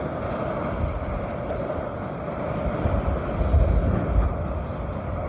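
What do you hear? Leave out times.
Rough surf washing against a rocky shore, a steady rushing noise, with wind buffeting the microphone in several louder low gusts.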